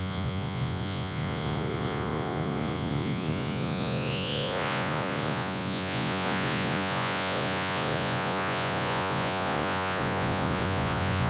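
The twin Pratt & Whitney F100 turbofans of a McDonnell Douglas F-15E Strike Eagle running as it taxis. It starts as a high, many-toned jet whine, two of the tones rising slightly about three and a half to four and a half seconds in, and then gives way to a steady rushing jet noise.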